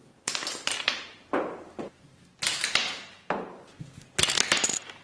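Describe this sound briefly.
Plastic Subbuteo table-football figures being flicked against the ball: a series of about seven sharp, clattering knocks, each with a short metallic-sounding ring that fades quickly.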